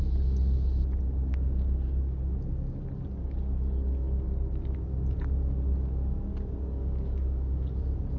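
A low, steady rumbling drone with sustained tones, easing briefly about two and a half seconds in, with a few faint ticks over it.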